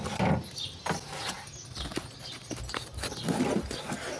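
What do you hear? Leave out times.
Plastic casing of a dusty Panworld PW-868 evaporative air cooler being handled: irregular clicks, knocks and scrapes as its water tank and panels are moved.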